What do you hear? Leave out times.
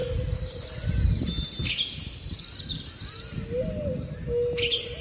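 Birds chirping and calling throughout, with a lower call repeated again and again on one pitch. Under them, rustling and scraping of a digging stick worked into dry forest soil among dead twigs.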